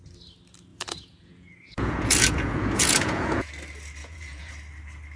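A few sharp metallic clinks and rattles of a bolt and small hardware being handled and fitted by hand, then a fainter steady low hum.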